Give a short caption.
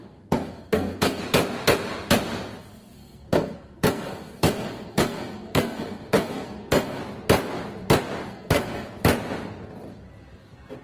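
Body hammer planishing a welded seam in a Holden Torana's steel rear quarter panel against a dolly pushed firmly behind it, in runs of sharp metallic blows broken by short pauses.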